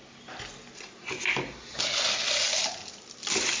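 Kale leaves being dropped by hand into a blender cup: soft rustling of the leaves, with one sharp click against the cup about one and a half seconds in.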